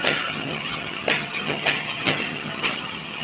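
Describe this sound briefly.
Passenger train coaches rolling past, their wheels clacking over rail joints in irregular pairs and clusters over a steady rumble of running gear.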